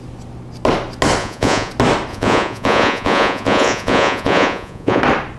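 A mallet knocking an ash workbench leg down onto a stretcher's tenon, seating the mortise-and-tenon joint tight. About a dozen even blows, a little over two a second, starting about half a second in.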